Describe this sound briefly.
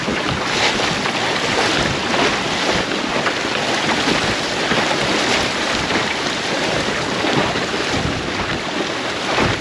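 Water rushing and splashing along the hull of a small clinker-built sailing dinghy under way, with wind buffeting the microphone.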